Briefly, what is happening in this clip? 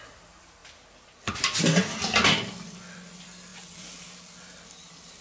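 Chicken breasts laid one by one with metal tongs onto the hot grate of a charcoal kettle grill, sizzling as they hit the grate, with the tongs clinking on the metal.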